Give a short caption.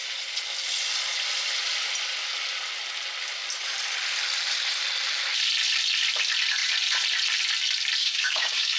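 Pork pieces deep-frying in hot oil in a stainless pot, a dense crackling sizzle.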